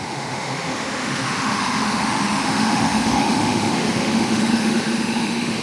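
A motor vehicle passing by: a steady rumble of engine and road noise that swells to its loudest around the middle, then fades away.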